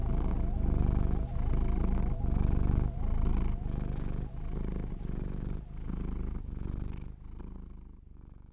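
Domestic cat purring close up: a low rumble that swells and breaks with each breath, about once a second, fading away over the last couple of seconds.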